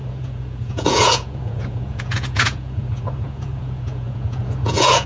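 A few short scrapes of a metal spoon as cake batter is spooned into paper cupcake liners: a louder scrape about a second in, two small ones in the middle and another near the end, over a faint low hum.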